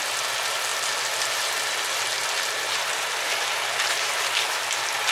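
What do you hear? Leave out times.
Soy-sauce and sake braising liquid bubbling hard around chicken wings in a frying pan: a steady simmering crackle with sharper pops now and then, as the sauce reduces.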